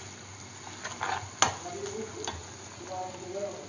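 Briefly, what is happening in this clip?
A metal spoon stirs and scrapes through a garlic, oil and pepper-paste sauce in a nonstick frying pan, with sharp taps against the pan.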